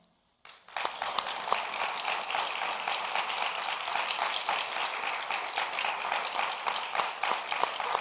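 The viola and cello's final held chord fades out. After about a second of silence, an audience breaks into applause, with steady clapping to the end.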